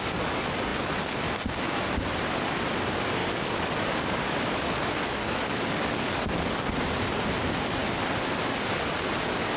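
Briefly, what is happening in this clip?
Distant fireworks display: scattered faint booms and sharp pops from bursting shells over a steady, loud hiss.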